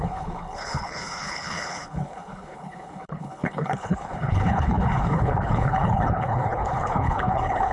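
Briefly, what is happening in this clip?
Open-circuit scuba breathing underwater through a regulator: short hissing inhalations through the demand valve alternate with longer rushes of exhaled bubbles, about four breaths.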